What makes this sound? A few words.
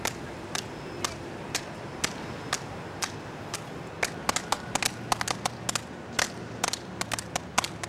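clapping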